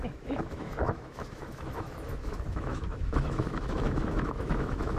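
Mountain bike riding down a dirt trail strewn with fallen leaves: steady tyre and wind noise with many small rattles and knocks from the bike, getting louder as it gathers speed.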